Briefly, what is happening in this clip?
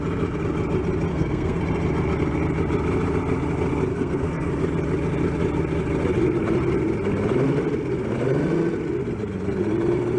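Mercury 150 two-stroke V6 outboard running with its lower unit in a water test tank, idling and revved briefly several times with the throttle, the pitch rising and falling each time.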